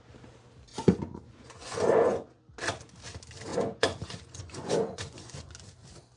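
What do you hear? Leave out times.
Aluminium foil crinkling as it is wrapped over glass mason jars of rice, with irregular knocks and clunks as the jars are handled and set into the Instant Pot's metal inner pot.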